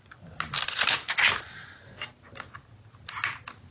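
A clear stamp sheet and its clear plastic case handled by hands: light, irregular plastic clicks and rustles, a cluster about a second in and another near the end.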